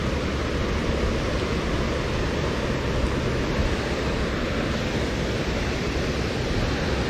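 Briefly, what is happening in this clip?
Steady rush of falling water, an even unbroken noise that does not change.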